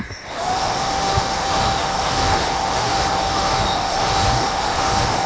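Hair dryer switched on about half a second in and running steadily: an even rush of air with a steady whine.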